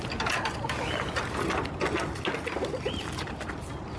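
A goat biting and crunching a dry cracker held out to it by hand: a run of irregular crisp crunches and cracks. A small bird chirps in the background.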